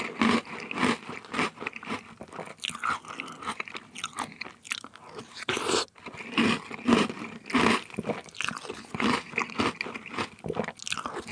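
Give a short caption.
Close-miked chewing of a mouthful of Maltesers in warm cream, with many irregular crunches as the crisp malted centres are bitten through.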